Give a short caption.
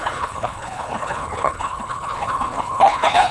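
Gamecocks and chickens calling and clucking around a farmyard.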